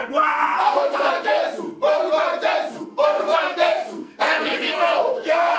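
A man shouting loudly in fervent prayer, in strained phrases broken by short pauses.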